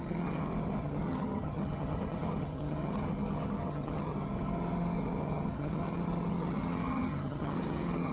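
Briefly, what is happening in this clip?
Kawasaki KX250F dirt bike's single-cylinder four-stroke engine being ridden hard.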